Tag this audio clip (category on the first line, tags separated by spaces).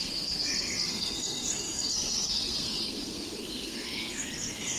Soundscapes > Nature
data-to-sound natural-soundscape weather-data sound-installation raspberry-pi soundscape phenological-recording modified-soundscape field-recording Dendrophone alice-holt-forest nature artistic-intervention